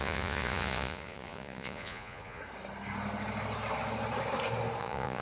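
Hummer H1's engine working at low speed under load as the truck crawls up a rock face. It eases off about a second in and picks up again about a second and a half later.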